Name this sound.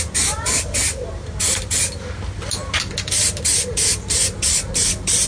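spray can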